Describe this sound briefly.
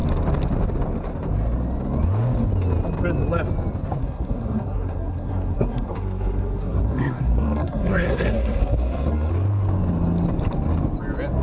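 Turbocharged Nissan Patrol GQ's TB42 straight-six engine revving up and down under load as the truck is winched and driven up a steep bank.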